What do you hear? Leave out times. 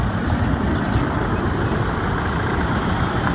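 Road traffic.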